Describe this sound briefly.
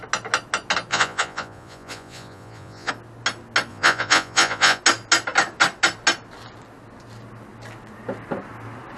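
Hammer tapping square steel frame tubing into line on a welding table: a quick run of light blows.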